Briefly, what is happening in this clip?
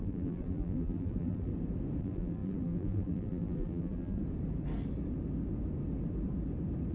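Steady jet engine noise and rumble of an Airbus A320 moving along the runway, heard from inside the passenger cabin behind the wing.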